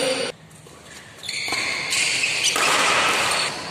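Badminton play in a large sports hall: racket hits on the shuttlecock and footfalls on the court over a steady hall din. The sound cuts out almost to quiet for about a second near the start, then comes back.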